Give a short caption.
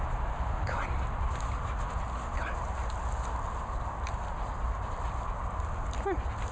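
Low, steady rumble of wind on the microphone, with a few brief dog sounds as dogs play on grass.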